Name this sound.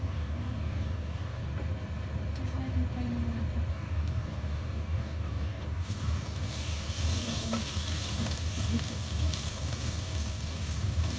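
frying food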